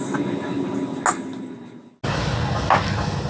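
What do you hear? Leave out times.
Spatula scraping and knocking against a thin aluminium wok while stir-fried water spinach is slid out onto a ceramic plate.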